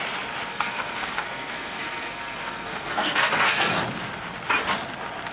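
Freight cars of a slow-moving train rolling past, wheels grinding and clattering on the rails, with louder clanks and knocks about three seconds in and again about a second later. A faint thin whine runs through the first half.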